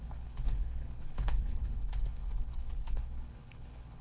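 Typing on a computer keyboard: faint, irregular keystroke clicks.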